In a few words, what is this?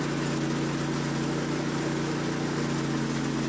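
rice mill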